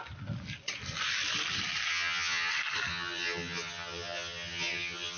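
Raw mutton sizzling in hot oil and fried onions in a kadhai as a steel ladle stirs it. The loud sizzle starts suddenly about half a second in and cuts off abruptly near the end.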